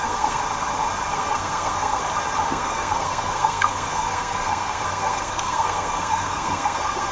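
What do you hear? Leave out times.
Steady underwater background hiss with faint crackling and a few small clicks.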